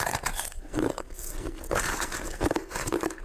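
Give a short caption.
Hard ice being crunched and chewed in the mouth, picked up close by a clip-on microphone: a dense, irregular run of crisp crunches that goes on throughout.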